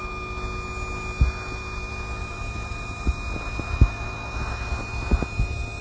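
Hydraulic power unit of a HY-RYDER BA-12 trailer-mounted boom lift running with a steady hum while the boom raises the basket. Low rumble with a few dull thumps comes and goes underneath.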